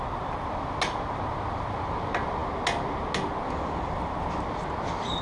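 A hammer tapping an Allen wrench, used as a punch, to drive a pad retaining pin out of a Brembo disc brake caliper. Four sharp taps: one about half a second in, then three between one and a half and three seconds in, followed by a couple of fainter ones, over steady background noise.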